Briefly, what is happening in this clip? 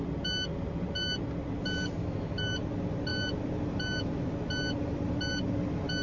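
Truck's diesel engine running at raised revs to build air brake pressure.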